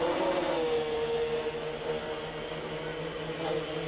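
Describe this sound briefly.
Electric motors and propellers of a Lunar Module-style R/C quadcopter humming steadily in flight.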